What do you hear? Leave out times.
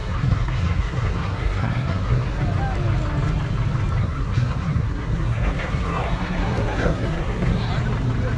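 A steadily running engine with a low hum and a fast, even beat, under crowd voices.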